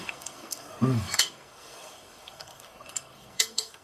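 Metal spoons scraping and clinking against bowls of stew as two people eat, with several short sharp clinks near the end. A brief voice sound comes about a second in.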